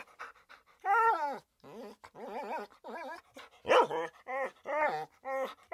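A dog whining in a run of short, high, wavering cries, with one loud sharp bark about four seconds in.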